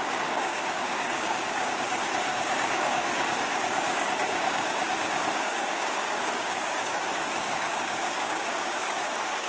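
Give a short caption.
Diesel engine of a historic working narrowboat running steadily at low revs, with an even thudding beat.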